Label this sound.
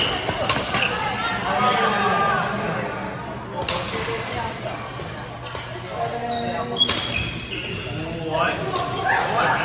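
badminton racket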